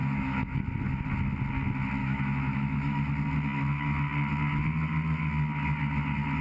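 Tricopter's electric motors and propellers running in flight, heard through the onboard GoPro: a steady, buzzing hum with a brief dip a little under half a second in.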